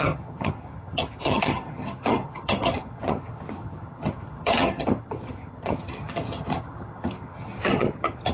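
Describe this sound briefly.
Hand tools clicking and knocking against metal at an irregular pace, as bolts on a truck's suspension control arms are worked.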